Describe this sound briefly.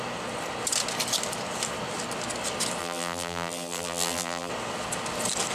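Steady hiss of a hot-air rework station's blower.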